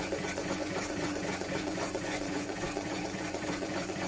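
Vintage electric sewing machine running steadily, stitching a line of staystitching along a fabric edge.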